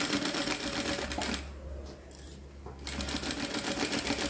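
Industrial sewing machine stitching at speed, a rapid, even clatter of the needle. About one and a half seconds in it stops for roughly a second and a half, leaving a low motor hum, then starts stitching again.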